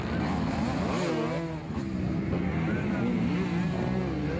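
Motocross motorcycle engines running, with people's voices mixed in.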